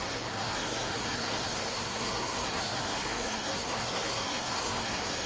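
Steady, even hissing noise with no rhythm or change.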